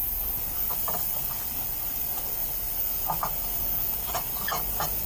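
Scattered light clicks and taps of an ignition coil and its screws being handled and offered up against a small engine's flywheel housing, the sharpest clicks coming in a cluster from about two and a half seconds in, over a low steady background hum.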